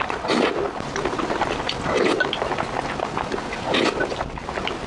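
Close-miked wet eating sounds: three loud slurps as mouthfuls of saucy rice are taken off a wooden spoon, with small wet chewing clicks in between.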